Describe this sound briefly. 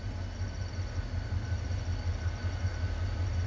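Diesel locomotive hauling a long train of cars on approach.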